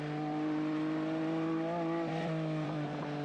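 Porsche 718 Cayman GT4 RS's 4.0-litre naturally aspirated flat-six running steadily while the car cruises through bends, its pitch holding roughly level with small wobbles.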